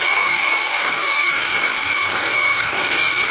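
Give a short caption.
Electric tufting gun running, punching yarn into tufting cloth with a steady high-pitched whine. It runs in long stretches and stops briefly several times.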